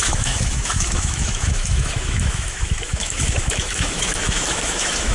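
Small waves sloshing and trickling among rocks at the water's edge, in an uneven wash that rises and falls.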